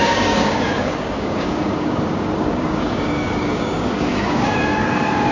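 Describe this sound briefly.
Screen PTR8100 computer-to-plate platesetter running.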